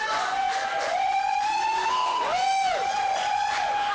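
A few people cheering and howling loudly at once in long, held calls that waver and swoop, one rising and dropping sharply about three seconds in.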